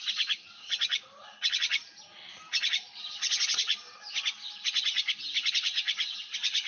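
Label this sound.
myna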